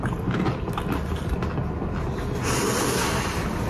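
A person chewing a bite of egg roll with soft mouth noises, then, about three seconds in, one loud breathy exhale lasting about half a second.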